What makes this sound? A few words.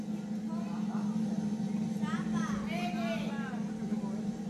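rumble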